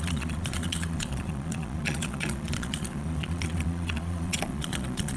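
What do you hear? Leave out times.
Custom mechanical keyboard with lubed Cherry MX vintage black linear switches in Gateron housings, PBT Cherry-profile keycaps and a carbon fibre plate in a pine case dampened with shelf liner, typed on without a break: a dense, rapid run of key clacks with a few louder strikes.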